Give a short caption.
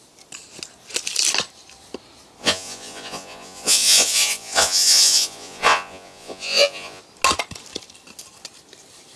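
Hatchet splitting firewood into kindling on a wooden stump: a run of irregular sharp chops, some with the crackling tear of the wood splitting apart.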